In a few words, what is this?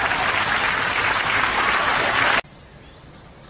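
applause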